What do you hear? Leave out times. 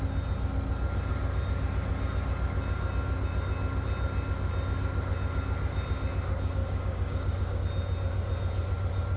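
Diesel passenger locomotive standing and idling, a steady deep engine rumble with a faint steady whine above it.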